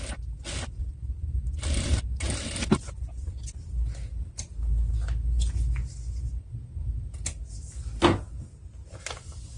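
Clear plastic sheet crinkling and rustling in short bursts as it is handled and drawn out from a sewing machine, over a low steady hum.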